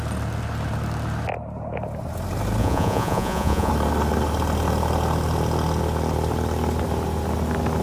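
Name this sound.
aircraft engine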